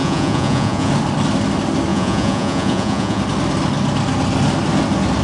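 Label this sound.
car engine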